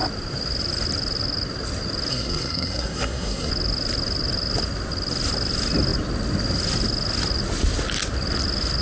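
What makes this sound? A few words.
insect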